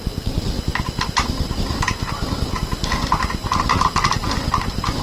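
Small hard clicks and ticks from a monopod's fluid head and its detachable pan handle as they are worked by hand. There is a sharp click about a second in and a quick run of ticks around three and a half seconds in.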